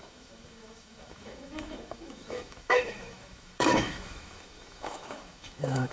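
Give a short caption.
Kitchen clatter: a few sharp knocks and clinks of cookware and dishes being handled on a counter.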